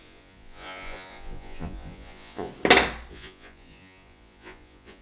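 Rustling of a helmet's padded liner being handled, then a loud sharp clatter about three seconds in and a few light clicks as helmet parts are moved about on a wooden table.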